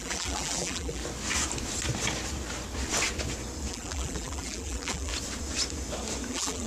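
Scattered taps, scrapes and rustles from a puppy in a plastic cone collar moving about on cloth and carpet, with one sharper tap near the end.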